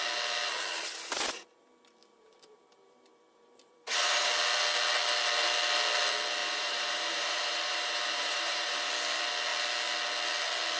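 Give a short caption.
Milling machine spindle running with a half-inch end mill cutting the face of a metal drive-center blank, a steady machine whir with a constant hum of tones.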